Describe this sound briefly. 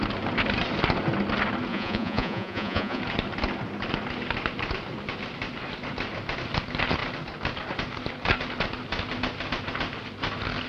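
Rotary stencil duplicator running, its steady mechanical clatter mixed with rustling paper as printed sheets feed out onto a stack.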